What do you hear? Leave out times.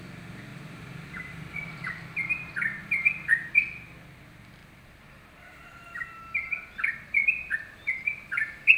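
Caged yellow-vented bulbul singing lustily in long runs of quick, repeated chirping notes.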